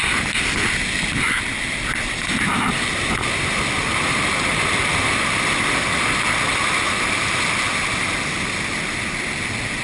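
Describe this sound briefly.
Ocean surf washing over a rock ledge, a steady rushing hiss heard through a camera's underwater housing, which makes it thin and tinny.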